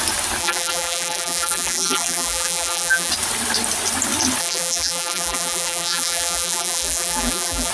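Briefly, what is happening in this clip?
Cabbage pakoras deep-frying in hot oil in a kadhai on a low flame: a steady soft sizzle, with a few short knocks and clicks as more spoonfuls of batter go in.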